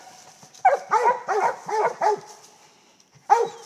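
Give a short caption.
Feist dogs barking treed at the base of a tree, the sign that they have game up the tree.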